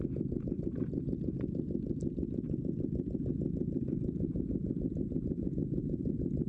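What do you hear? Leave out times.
A small engine running steadily at an even speed: a constant low rumble that does not change.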